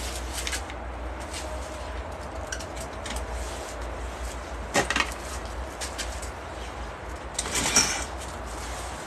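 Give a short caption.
Scattered light knocks and rustles of things being handled, over a steady low hum.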